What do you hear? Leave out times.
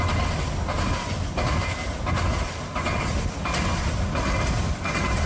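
A GE 25-ton diesel switcher idles on a rotating railway turntable, making a steady low rumble with a regular clicking.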